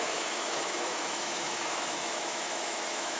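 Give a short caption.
Takisawa TMM-250 CNC lathe running: a steady hissing whir with several fixed whining tones from the spinning spindle and drives.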